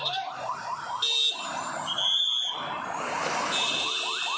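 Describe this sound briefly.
Ambulance siren sounding a rapid yelp, a fast rising sweep repeated over and over.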